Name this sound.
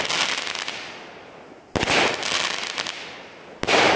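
fireworks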